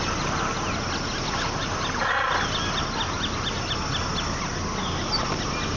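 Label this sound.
macaw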